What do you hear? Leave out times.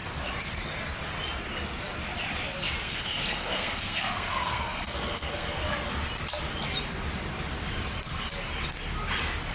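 Scissors snipping fenugreek microgreens from a pot.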